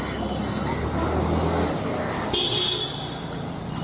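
Urban traffic noise with a low engine hum in the first two seconds and a short vehicle horn toot about two and a half seconds in.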